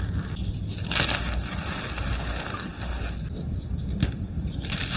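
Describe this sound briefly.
Reformed gym chalk crunched and crumbled by hand in loose chalk powder: a dry, crackly crunching.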